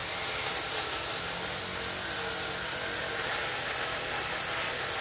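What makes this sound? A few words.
angle grinder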